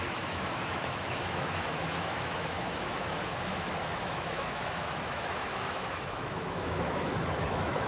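Model train running on its track: the steady running noise of the locomotive's motor and wheels on the rails, growing louder over the last few seconds.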